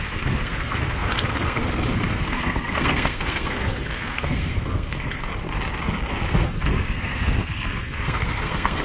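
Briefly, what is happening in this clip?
Mountain bike descending a rough enduro trail at speed, heard from an action camera on the rider. Wind buffets the microphone over a constant rumble of tyres on dirt and rock, with a running rattle of knocks from the chain and suspension over the bumps.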